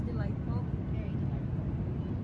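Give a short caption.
Steady cabin noise of an airliner in flight: an even, loud low rumble of engines and airflow, with faint passenger voices over it.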